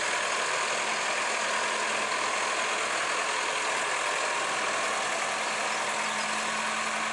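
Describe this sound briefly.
John Deere 6430 Premium tractor's six-cylinder turbo-diesel engine working steadily under load while pulling a four-furrow reversible plough through the soil.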